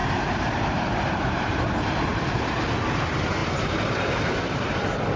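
Boeing 787-9 Dreamliner coming in to land: steady jet engine noise, an even rush with no distinct tones.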